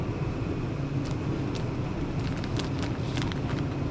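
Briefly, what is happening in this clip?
Steady low hum and rumble of shop background noise.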